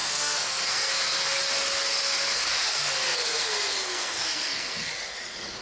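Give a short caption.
Electric angle grinder cutting into an old upright piano, running loud and steady under load with a harsh hiss.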